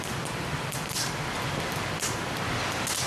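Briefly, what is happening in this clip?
Wood campfire crackling, with sharp irregular pops over a low hiss.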